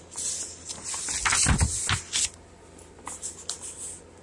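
Pages of a picture book being turned by hand: paper rustling, with two soft thumps about a second and a half and two seconds in, then a few light taps.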